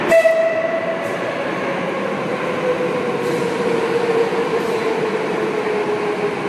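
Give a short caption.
Madrid Metro 5500-series electric trains arriving in underground stations: motor whine falling steadily in pitch as the train slows, over wheel and track noise that echoes in the station.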